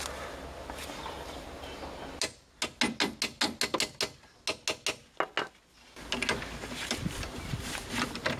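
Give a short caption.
Metal hand tools clinking and clicking against the tie rod end and steering rod of a car.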